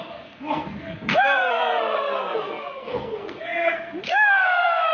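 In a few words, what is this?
wrestling chop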